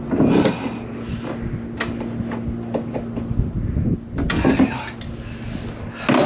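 Hands working inside a hollow plastic waste water tank, fitting a washer onto a pipe fitting through a drilled hole: small plastic clicks, rustles and knocks, with one louder clatter near the end.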